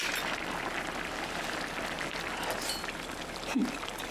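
A couple of quick clicks of a metal ladle and chopsticks in a pot of kimchi stew, over a steady low hiss. Near the end comes a brief low voice sound.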